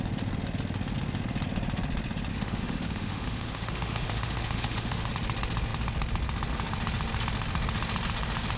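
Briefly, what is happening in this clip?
Engine idling steadily.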